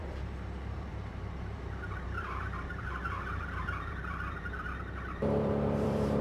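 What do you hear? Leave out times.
A truck crane's engine runs steadily at low speed.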